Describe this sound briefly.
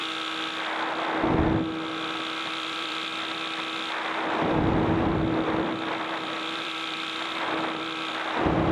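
Light aircraft engine and propeller droning steadily at a constant pitch, heard in the cockpit.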